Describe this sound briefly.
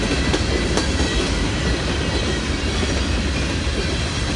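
Freight train of open-top hopper cars rolling past close by: steel wheels running on the rails in a deep, steady rolling noise, with the clickety-clack of wheels over the rail joints.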